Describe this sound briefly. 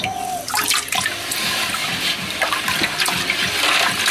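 A hand stirring and squeezing flour into milk in an aluminium pot, the liquid splashing and sloshing irregularly.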